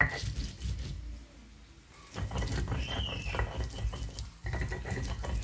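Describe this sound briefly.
Stone pestle grinding and crushing red chillies and shallots on a flat stone mortar (cobek and ulekan): runs of gritty, wet scraping strokes broken by a few sharp stone-on-stone clacks.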